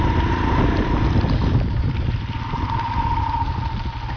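Royal Enfield Himalayan's single-cylinder engine running steadily under load on a climb, with wind noise over the microphone.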